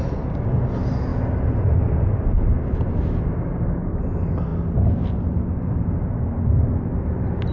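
Steady low rumble of outdoor background noise with no distinct event.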